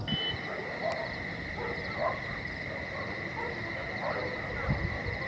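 Evening insect chorus: a steady high-pitched trill that comes in just after the start, a faster pulsing trill above it, and scattered faint chirps.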